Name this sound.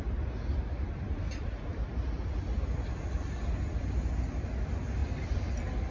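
ambient rumble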